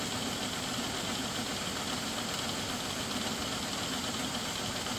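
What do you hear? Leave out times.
Small gasoline engine running steadily, belt-driving a portable auger that conveys soybean hull pellets from a hopper-bottom trailer up into a feed silo.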